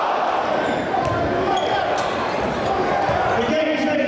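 Live game sound in a crowded gym: many spectators' voices chattering in a reverberant hall, with a few sharp basketball bounces on the hardwood floor.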